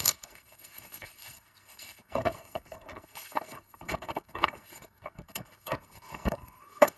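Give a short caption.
Irregular metallic clinks, knocks and scrapes from a ZF dogbox's aluminium bellhousing being worked by hand onto an engine block. They come in three clusters with quieter gaps between.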